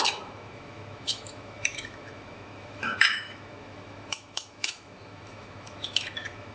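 Eggs being cracked open with a knife over a glass bowl: sharp taps and cracks of eggshell, a dozen or so short clicks coming irregularly, with a cluster about four and a half seconds in and another near the end.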